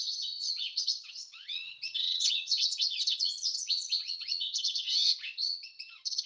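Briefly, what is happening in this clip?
Grey pintagol (hooded siskin × canary hybrid) singing.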